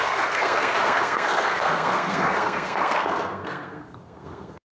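Audience applauding, dense clapping that thins out over the last couple of seconds and then cuts off suddenly.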